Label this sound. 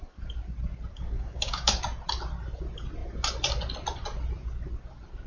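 keyboard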